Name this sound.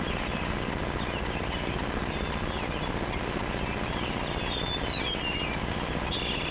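bird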